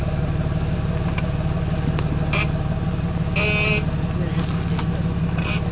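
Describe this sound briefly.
Jeep engines working at low speed as the Jeeps crawl up a rutted, rocky off-road trail, the engine note rising and falling with the throttle.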